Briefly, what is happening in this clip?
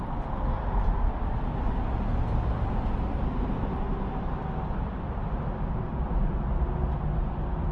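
Steady outdoor traffic noise from a nearby road: an even rumble with no single standout event.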